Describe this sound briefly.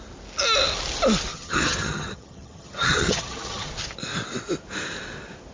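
A sheep character's wheezing, effortful breaths and grunts, several of them sliding down in pitch.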